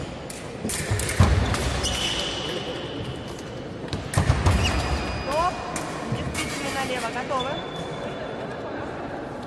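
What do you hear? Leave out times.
Fencers' footwork on the piste in a large, echoing sports hall: several sharp stamps and thuds of lunging and advancing feet, with brief high shoe squeaks, over a murmur of background voices.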